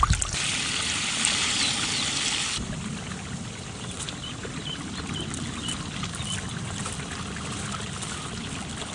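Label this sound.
water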